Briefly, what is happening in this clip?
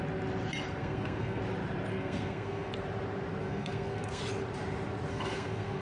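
Restaurant ambience: a steady background hum with a few light clinks of cutlery against dishes.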